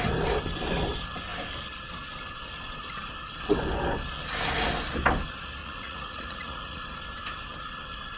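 Low room noise with a faint steady hum and a few brief rustling, scraping noises, the longest about four and a half seconds in.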